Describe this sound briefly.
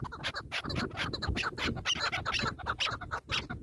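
Chukar partridges calling.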